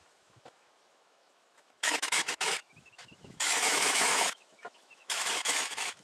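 Cordless drill-driver driving screws into deck-stair lumber, in three short bursts of under a second each with pauses between.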